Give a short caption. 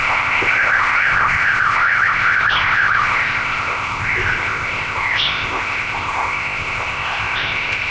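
Nature ambience: birds chirping over a steady background hiss.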